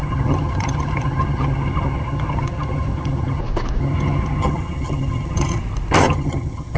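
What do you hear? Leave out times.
Low road and engine rumble inside a moving car on a slushy road.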